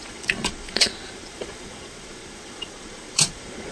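A few faint, scattered small clicks in a quiet room, the sharpest about three and a half seconds in.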